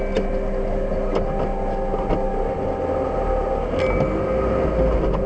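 Car engine and tyre noise heard from inside the cabin while driving, with a brief horn toot right at the start.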